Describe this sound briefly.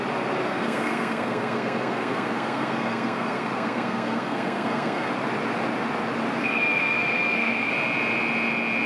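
Steady noise of an 800 series Shinkansen train standing at a station platform, with a low hum that comes and goes.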